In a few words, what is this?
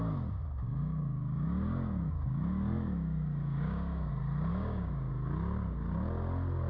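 vehicle engine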